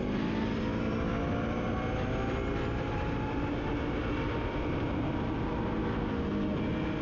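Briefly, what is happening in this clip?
Quad bike engine running under way.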